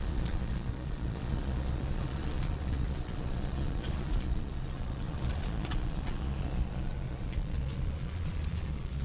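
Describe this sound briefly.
Campervan driving along a mountain road, heard from inside the cabin: a steady low rumble of engine and road noise, with a few light clicks scattered through it.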